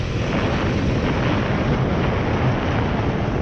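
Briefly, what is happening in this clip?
Wind buffeting the microphone of a camera on a moving motorcycle: a loud, steady rumble.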